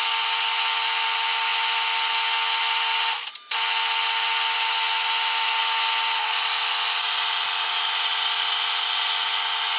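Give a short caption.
Metal lathe running, turning a small brass-coloured spacer with a carbide-insert cutting tool: a loud, steady machine hum with a hiss from the cut.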